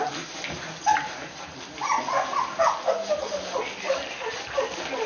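Australian Shepherd puppies whimpering and squeaking, a string of short high calls that come thick and fast from about two seconds in.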